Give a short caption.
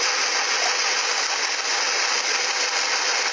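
Electric mixer with spiral dough hooks running steadily at speed, kneading flour, cream, salt and water into a dough.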